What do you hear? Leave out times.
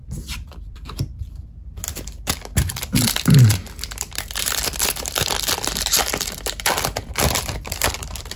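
Foil booster pack wrapper being torn open and crinkled by hand.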